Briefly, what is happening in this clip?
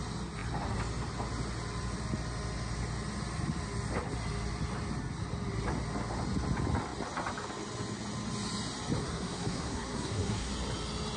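Diesel engine of a hydraulic excavator running steadily under load.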